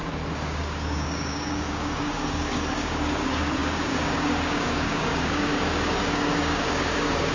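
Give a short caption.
Irish Rail diesel railcars: first a 29000-class unit approaching with a low engine hum.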